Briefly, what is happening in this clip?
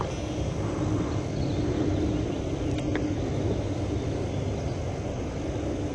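Steady low outdoor background rumble, with a few faint short high chirps scattered through it.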